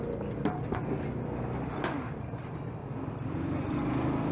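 Metal ladle knocking against the vendor's aluminium pots three times, sharp ringing taps about half a second in, again just after, and once more about a second later, while silken tofu and syrup are scooped into a cup. Under it a steady low rumble of street traffic.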